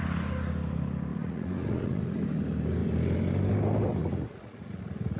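Yamaha R15 V4's single-cylinder engine running under way, its revs dipping and then climbing steadily for a couple of seconds before dropping off sharply near the end.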